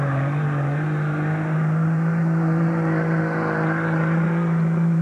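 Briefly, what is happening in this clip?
Pickup truck engine running hard at steady high revs as it pulls a weight-transfer sled down a truck-pulling track.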